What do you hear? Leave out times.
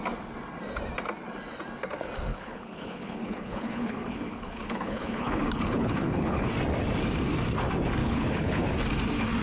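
Electric mountain bike ridden along a dirt singletrack: wind rushing over the microphone and tyres running on dirt, with a few sharp knocks from the bike over bumps.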